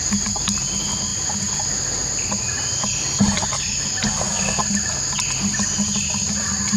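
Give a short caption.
Steady high insect chorus of forest crickets or cicadas.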